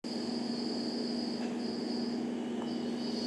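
Steady background hum with a thin, high-pitched whine running over it; the whine cuts out briefly a couple of times.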